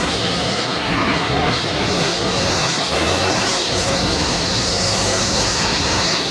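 Stihl FS55R string trimmer's 27.2cc two-stroke engine running hard, its pitch rising and falling repeatedly as the throttle is worked, steadier for a few seconds in the middle.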